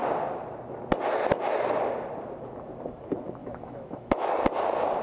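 Pistol shots fired in two quick double-taps, the shots in each pair about a third of a second apart and the pairs about three seconds apart.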